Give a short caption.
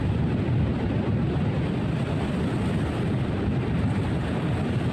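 Ocean surf rushing and breaking on the beach, with wind buffeting the microphone in stormy weather: a loud, steady, unbroken roar with a flickering low rumble.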